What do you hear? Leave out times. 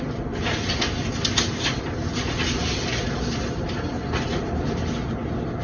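Steady city ambience: a low, even hum of distant traffic.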